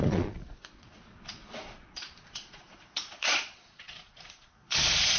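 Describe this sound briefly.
Hand tools working on the top of a bare LT1 V8 engine: ratchet clicks and metal taps and clanks.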